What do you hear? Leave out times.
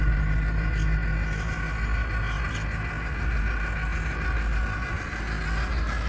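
Whine of an RC crawler's HobbyWing AXE 2300KV sensored brushless motor and geartrain as a 1/10 Traxxas TRX4 drives, several steady tones drifting slightly in pitch, over a low rumble.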